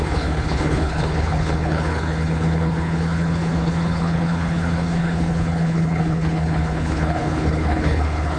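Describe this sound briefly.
A car engine running at road speed, with tyre and road noise, heard from inside the cabin. The engine's steady drone drops and rises in pitch a few times as the speed changes.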